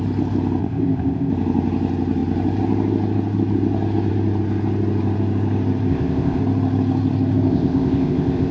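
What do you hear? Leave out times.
A 4x4's engine running under load as it wades through deep water, its revs rising and falling a few times. It keeps running though the vehicle is in water nearly up to its body.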